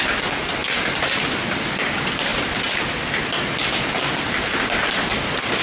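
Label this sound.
water drip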